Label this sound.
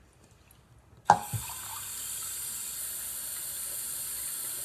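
water tap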